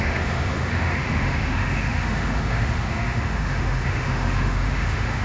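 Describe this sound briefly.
Cabin of a Scania K250UB midibus on the move: the rear-mounted Scania DC09 five-cylinder diesel runs with a steady low drone under road noise.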